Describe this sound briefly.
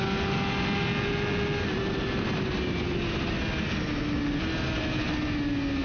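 A 2017 BMW S1000RR's inline-four engine with an Akrapovic exhaust, heard on board at track speed over wind rush.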